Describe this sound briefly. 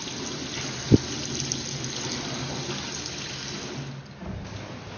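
A faucet running into a Kohler sink basin, with steady water splashing.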